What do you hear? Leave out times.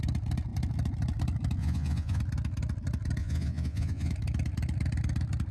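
Harley-Davidson CVO Fat Bob's 110 cubic inch Screamin' Eagle V-twin engine idling steadily through its chrome exhaust, a deep, even exhaust beat.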